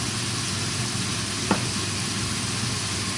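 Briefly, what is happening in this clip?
Cubes of pork belly sizzling in a stainless steel pot.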